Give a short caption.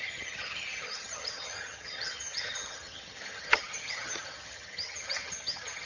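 Forest ambience: birds chirping over a steady high-pitched drone, broken by sharp clicks and knocks of camp cookware being handled.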